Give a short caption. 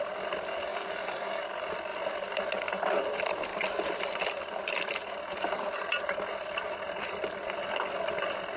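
Mountain bike rolling over a rough, leaf-covered dirt trail: a steady rattle and clatter of the bike's chain and frame.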